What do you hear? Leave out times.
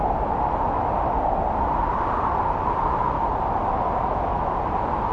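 Strong wind blowing through a snow-covered forest in a snowstorm: a steady rushing noise with a howling tone that wavers slightly up and down, over a low rumble.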